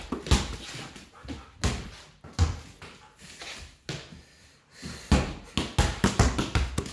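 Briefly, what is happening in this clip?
Irregular thumps and knocks, some in quick clusters, in a small room.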